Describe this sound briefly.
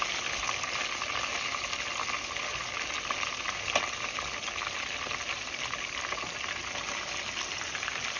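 Whitefish steaks deep-frying in hot oil in a deep pot: a steady, dense sizzle with a few sharper clicks now and then.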